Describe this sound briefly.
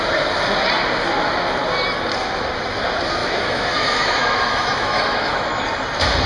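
Ice hockey game sounds in an echoing ice arena: sticks and puck clacking on the ice and boards.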